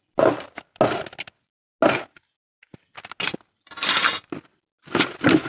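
Several sharp knocks and crackles from a clear plastic bottle being struck with a metal snake hook and then handled by its cap, with a brief rustle about three and a half seconds in.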